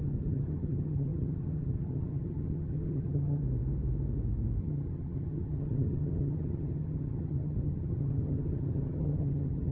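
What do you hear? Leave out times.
A sailboat's engine running steadily while motoring through chop, heard as an even low rumble.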